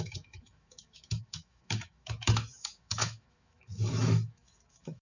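Keystrokes on a computer keyboard: a quick, irregular run of key clicks as a new name is typed, then a louder half-second noise about four seconds in and a last single click.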